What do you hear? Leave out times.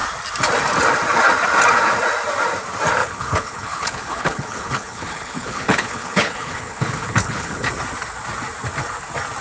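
Steel wheels of a pedal-powered rail bike rolling along old railroad track.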